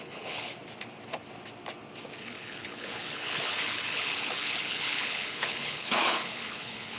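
Arbi (taro root) sizzling in a frying pan as it is stirred with a wooden spatula, with light clicks of a metal spatula on the roti griddle. The sizzle swells in the middle, and a louder scrape comes about five and a half seconds in.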